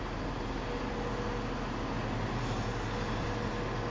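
A CrossCountry Class 170 Turbostar diesel multiple unit running slowly into the platform. Its diesel engines drone steadily under a constant rumble of the train.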